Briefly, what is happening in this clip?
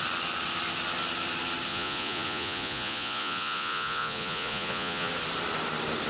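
Bajaj Pulsar 200 NS single-cylinder engine running hard on track, its pitch rising and falling with gear changes and corners. Wind rushes over the onboard microphone.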